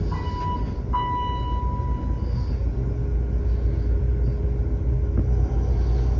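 Elevator hall chime of a ThyssenKrupp hydraulic elevator sounding twice, a short ding then a longer ringing one, as the down-direction lantern lights for a car going down. A steady low rumble sits underneath.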